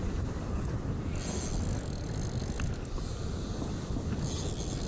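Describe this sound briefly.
Wind buffeting the microphone.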